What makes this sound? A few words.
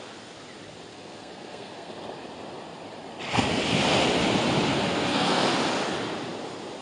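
ocean waves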